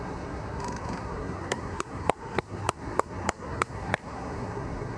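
A quick, regular run of about nine sharp clicks, roughly three a second, starting a little under two seconds in and stopping after about two and a half seconds, over a steady background noise.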